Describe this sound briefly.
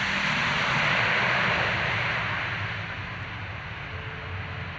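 A Bombardier DHC-8 Q400 turboprop landing.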